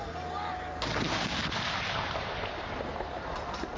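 A towed field howitzer firing a ceremonial salute round about a second in: one sharp blast followed by a long echo that dies away over about two seconds.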